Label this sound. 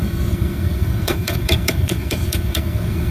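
tapping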